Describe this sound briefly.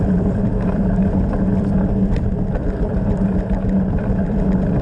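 Wind rushing over the microphone and tyre rumble from a gravel bike ridden at speed, with a constant low hum throughout and scattered small clicks and rattles.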